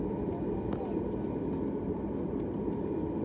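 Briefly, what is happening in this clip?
Steady low rumble inside the cabin of a Boeing 737 airliner: its jet engines at low taxi power as it rolls onto the runway. The level stays even, with no spool-up for takeoff.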